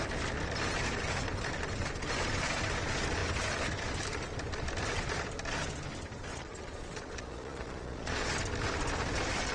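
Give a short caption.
Noise inside a moving car.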